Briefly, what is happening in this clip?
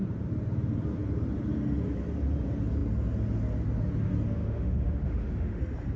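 2003 Toyota Camry LE engine idling steadily with the hood open, a constant low hum.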